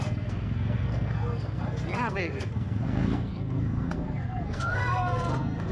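An engine running steadily at a low pitch, under the voices of people gathered close by. One voice gives a rising-and-falling call about one and a half seconds in.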